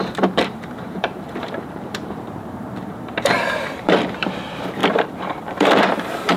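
Small plastic parts of a disassembled cordless electric ratchet being handled: scattered light clicks and plastic rustling, with louder handling noises about three and a half seconds in and again about five and a half seconds in.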